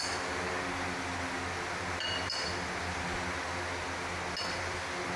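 Light metallic clinks of tools and metal parts being handled, about six of them spread out in loose pairs, over a steady low hum.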